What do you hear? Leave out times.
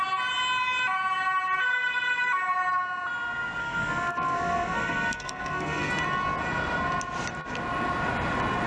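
Ambulance two-tone siren, loud, switching back and forth between a high and a low pitch.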